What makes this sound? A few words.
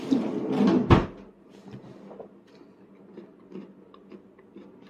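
knock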